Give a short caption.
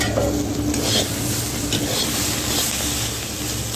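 Sliced ivy gourd and potato sizzling in hot oil in a kadai while a metal spatula stirs them, scraping and clicking against the pan now and then.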